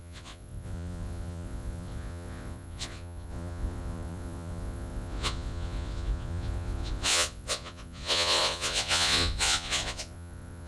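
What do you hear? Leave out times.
Hands handling merchandise. Small clicks as photocards are flipped give way to bursts of crinkling plastic packaging.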